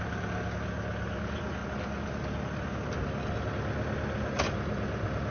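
Heavy diesel earthmoving machinery idling steadily, with a single sharp knock about four and a half seconds in.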